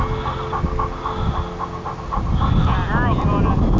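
A hunting dog panting rapidly close to the microphone, about three breaths a second, over a low rumble that grows louder in the second half, with a brief high squeak about three seconds in.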